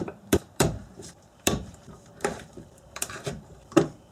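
Scattered metallic clicks and knocks, about eight of them at irregular intervals, from a hand tool working on a car radio's metal chassis as its bracket screws are loosened.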